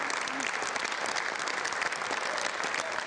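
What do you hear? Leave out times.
Audience applauding, starting all at once and continuing steadily without a break.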